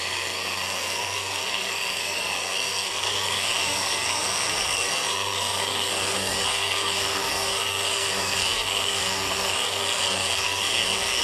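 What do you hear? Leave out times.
Electric random orbital sander with a dust-extraction hose spinning up and running steadily with a high whine as it sands down an old repair on a fibreglass boat hull.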